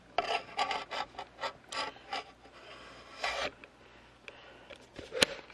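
Handling noise as a Padcaster Parrot Pro teleprompter rig with an iPhone is fitted together: about ten short scrapes and rubs in the first three and a half seconds, then a few light clicks and one sharp click near the end.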